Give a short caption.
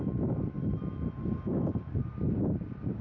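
Jet engines of a Boeing 777 rolling on the runway: a loud rumble with a faint steady whine above it, broken up by gusty wind buffeting the microphone.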